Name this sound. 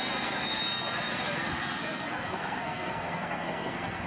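traffic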